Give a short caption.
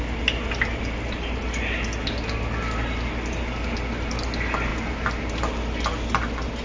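Egg-battered green-bean bundles frying in oil in a skillet: a steady sizzle with scattered crackles and pops.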